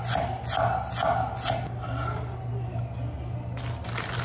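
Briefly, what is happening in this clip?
Large kitchen knife chopping onion and long green onion on a wooden cutting board.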